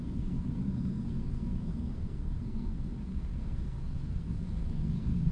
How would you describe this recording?
Fighters sound, Birds sound, Binaural recordings, Sony PCM D100+ Soundman OKM II